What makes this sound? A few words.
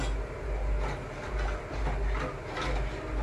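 spoon stirring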